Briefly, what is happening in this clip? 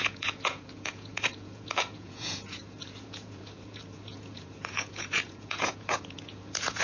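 A cat eating wet cat food from a bowl: chewing in short bursts of clicks, with quiet pauses between bursts.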